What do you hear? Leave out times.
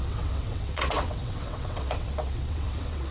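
A few sharp clicks and taps of hand tools being handled on a workbench.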